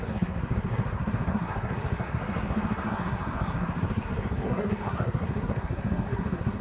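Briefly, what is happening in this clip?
Motor scooter engine running steadily.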